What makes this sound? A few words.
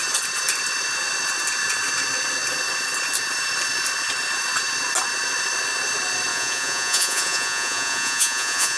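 torch, drill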